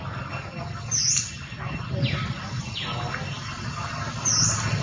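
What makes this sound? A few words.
bird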